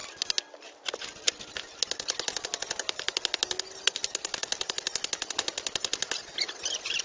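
Hammer striking a concrete landscape block to chip and trim it: a few separate knocks, then a long fast run of light, even taps, about nine a second, and a few slower strikes near the end.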